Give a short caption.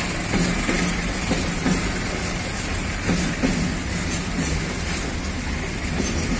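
Container freight train's flat wagons rolling past close by: a steady rumble of wheels on rail with a few knocks from the wheels.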